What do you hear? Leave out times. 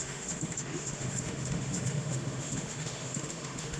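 Rain hitting a car's roof and windshield, heard from inside the cabin: many light, irregular ticks over a low steady hum.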